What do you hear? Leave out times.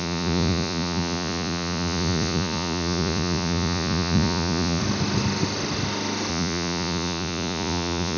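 Semi-automatic hydraulic double-die paper plate machine running with a steady hum.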